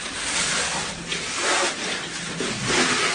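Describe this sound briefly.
A gloved hand wiping foamy cleaner and loosened carbon off a metal baking tray with a paper napkin: faint, irregular soft rubbing and swishing strokes.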